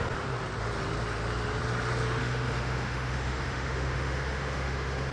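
Open game-drive vehicle driving along a dirt road: a steady engine drone with tyre and wind noise.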